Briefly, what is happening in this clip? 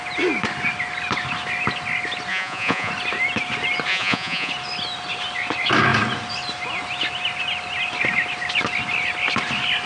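Basketball being dribbled on an outdoor hard court.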